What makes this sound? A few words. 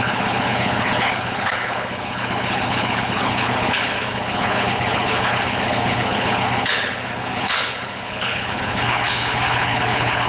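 vacuum pump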